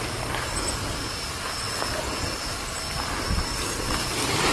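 Insects trilling in a thin, high line of short repeated pulses, over slow footsteps in dry grass and a low rumble of wind on the microphone.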